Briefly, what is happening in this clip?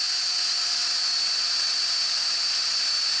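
Power drill with a regular twist bit boring a pilot hole into square steel tubing, running steadily with a high whine.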